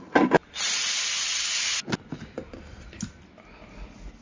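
Pressure cooker letting off steam: a loud, steady hiss lasting about a second and a half. It comes after a few sharp metal knocks and is followed by several lighter knocks.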